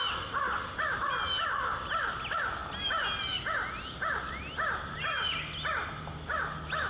Bolivar, USA - Countryside spring in Missouri, USA
A group of crow is singing in the wood, some birds and insect in the countryside, a road in the background sometimes. Sound recorded by a MS setup Schoeps CCM41+CCM8 Sound Devices 788T recorder with CL8 MS is encoded in STEREO Left-Right recorded in may 2013 in Missouri, close to Bolivar (and specially close to Walnut Grove), USA.